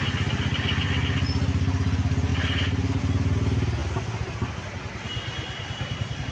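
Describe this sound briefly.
Jammed street traffic: motorcycle and auto-rickshaw engines running close by, with a few short horn toots.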